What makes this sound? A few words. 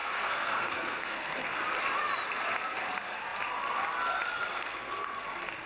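applause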